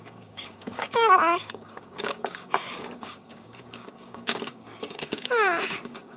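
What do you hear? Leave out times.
Plastic and metal parts of a car heater control unit being handled and pressed together by hand: scattered clicks and knocks.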